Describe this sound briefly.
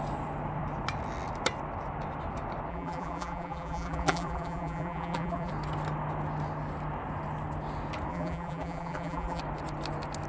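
A motor vehicle's engine running steadily at an even pitch under a constant rushing noise, with scattered light clicks as a trail camera is handled and opened.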